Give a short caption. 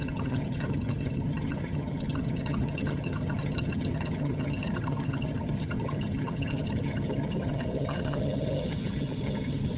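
Morphy Richards New Europa steam espresso maker brewing: hot water and steam bubble and sputter through the coffee grounds into the glass carafe.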